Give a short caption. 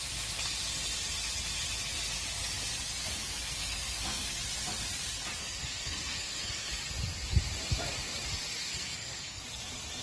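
Pieces of gagra tengra river catfish frying in oil in a wok, a steady sizzle.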